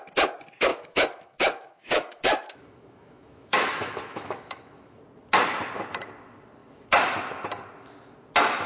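Hammer blows on a pry bar wedged into the seam of a Toyota Tacoma front differential case, forcing the two case halves apart: four heavy strikes about one and a half seconds apart, each ringing on. Before them, a quick run of about seven sharp knocks, roughly two a second.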